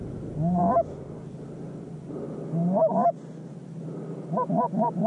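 Canada goose honks: a single rising, breaking honk about half a second in and another about two and a half seconds in, then a quick run of short clucking honks near the end, as low geese come in over the decoys.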